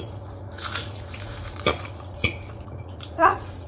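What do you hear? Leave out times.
Close-up crunching and chewing of a dried seaweed sheet, a stream of short crisp crackles over a steady low room hum. A few brief vocal sounds break in.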